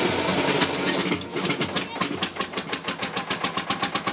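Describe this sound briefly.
Vintage farm tractor engines running as the tractors drive past.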